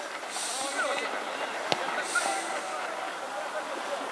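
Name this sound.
shouting players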